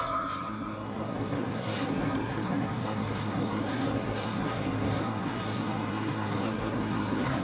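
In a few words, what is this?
welder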